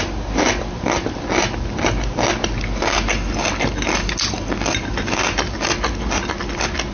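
A person chewing a mouthful of food with the mouth closed, close to the microphone: irregular wet mouth clicks, several a second, throughout.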